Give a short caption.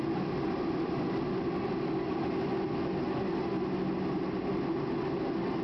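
Boeing 737-400 cabin noise as the airliner taxis on the runway after landing: its CFM56 jet engines and rolling noise make a loud, steady hum with no change in pitch or level.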